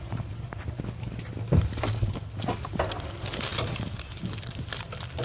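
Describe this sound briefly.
Scottish fold kittens shuffling and scrabbling on a fleece blanket in a plastic cage tray: soft rustling and scattered small clicks.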